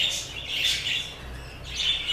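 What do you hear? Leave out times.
A flock of budgerigars chattering and chirping together, the chatter swelling and easing in waves.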